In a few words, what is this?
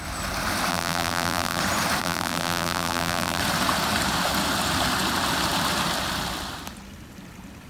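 flowing water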